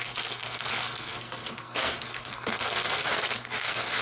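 Clear plastic packaging bags crinkling and rustling as clothes are handled and pulled from them, in repeated bursts with a sharper crackle about two seconds in.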